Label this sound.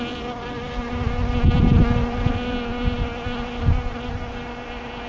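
honeybee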